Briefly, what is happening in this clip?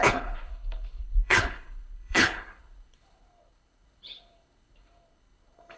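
Hanuman langurs giving alarm barks: sharp, short barks, two early on after a brief burst of rustling.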